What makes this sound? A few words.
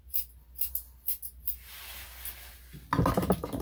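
scissors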